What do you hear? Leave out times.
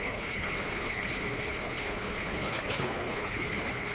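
Firewood processor running steadily.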